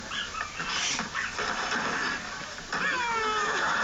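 Sitcom studio audience reacting to an on-screen kiss: a swell of crowd noise builds from about halfway in, with high whoops and squealing cries sliding down in pitch near the end.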